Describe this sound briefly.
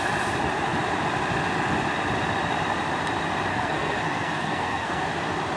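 Inland cargo barge's diesel engine running steadily as the vessel passes close and draws away, slowly fading.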